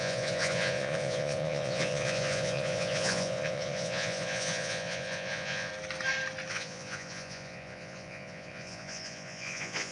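Steady electric hum of a small box fan in a chick brooder, with faint chirps from quail chicks and a single knock about three seconds in. The hum fades a little in the second half.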